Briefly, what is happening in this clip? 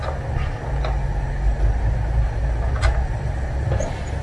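Screwdriver turning screws out of a metal battery cover.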